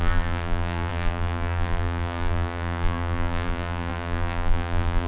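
Outdoor ambience with a steady low rumble, over which birds call: two short, high calls that step down in pitch, about three seconds apart.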